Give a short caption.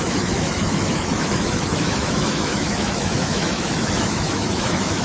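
Muddy floodwater rushing hard down a rocky creek and over a small fall, a steady, unbroken rushing noise of a stream in spate.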